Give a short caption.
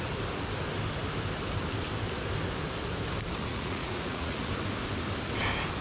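Steady rushing of mountain stream water, an even hiss without a tune.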